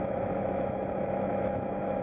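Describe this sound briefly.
Motorcycle engine running at a steady cruise, with wind and tyre noise from riding on a wet road.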